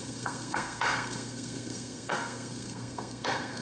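Wooden spatula stirring and scraping leftover tofu, rice and beans reheating in a frying pan with a little oil. About five short taps and scrapes, the loudest about a second in, sound over a faint sizzle.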